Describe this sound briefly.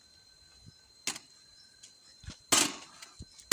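Scattered sharp knocks and clicks from handling the wooden chimney-cake (kürtőskalács) rollers and baking tools.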